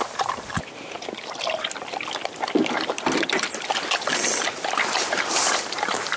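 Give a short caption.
A dog lapping milk from a glass bowl: a quick, steady run of wet laps and slurps.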